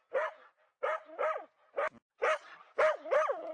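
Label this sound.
dog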